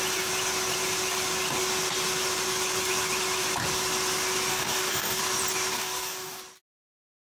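A car door being worked: a few sharp clicks of the handle and latch and one louder knock about three and a half seconds in, over a steady hum. The sound fades out to silence near the end.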